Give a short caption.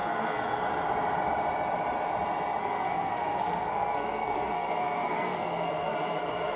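Radio-controlled scale tractor unit pulling a loaded low-loader close by: a steady mechanical drone with a high whine that holds level throughout.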